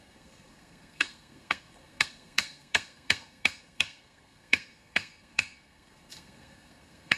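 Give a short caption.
Bamboo stakes being struck and driven into the earth.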